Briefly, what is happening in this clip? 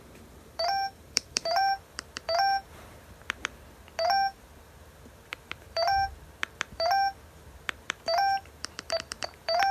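Huawei ETS3 phone's keypad tones.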